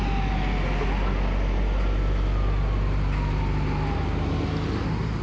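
A vehicle siren sounding in slow falling sweeps, two of them, each gliding down over about three seconds, over a steady low drone of engines.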